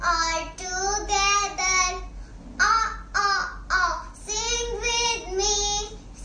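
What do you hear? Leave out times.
A young girl singing a short rhyme unaccompanied, in short phrases of held notes with brief breaks between them.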